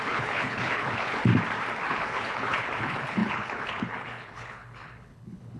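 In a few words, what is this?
applause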